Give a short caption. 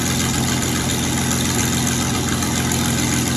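Panther Ausf A tank's engine idling steadily with a low, even drone.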